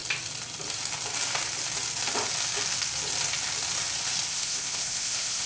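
Sliced onion, garlic and green chillies sizzling steadily in hot oil in a frying pan, with a few light clicks as the white part of spring onion is added by hand.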